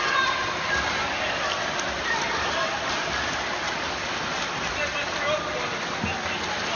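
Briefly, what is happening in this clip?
Spectators shouting and cheering for swimmers over the steady splashing of freestyle swimming.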